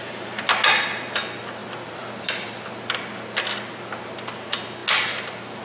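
Scattered, irregular small metallic clicks and ticks as bolts are started by hand into a steel rock slider under the vehicle, the loudest about four and a half seconds in, over a steady low hum.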